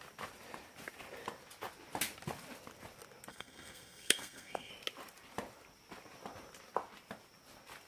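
Footsteps on a dirt path covered in dry leaves: irregular soft crunches and scuffs, with a couple of sharper clicks about two and four seconds in.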